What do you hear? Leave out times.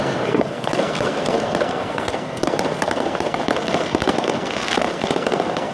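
Firework cake firing fans of gold crackling comets.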